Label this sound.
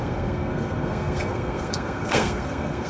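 burpees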